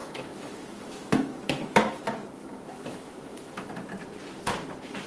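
A few light knocks and clatters around one and a half seconds in as an item is set inside a compact Haier refrigerator, then the fridge door is shut with a single thump about four and a half seconds in.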